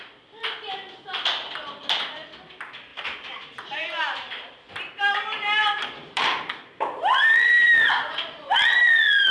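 Voices talking and calling out, with two long, loud, high-pitched shouts near the end and scattered sharp taps between them.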